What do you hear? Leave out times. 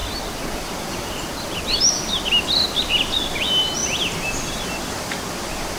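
Outdoor ambience.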